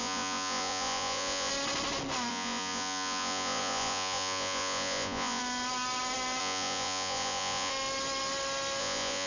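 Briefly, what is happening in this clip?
Supercharged Honda K24 four-cylinder race engine, a Kraftwerks-blown 2007 Euro K24, heard from inside the cabin at full throttle on a time-attack lap.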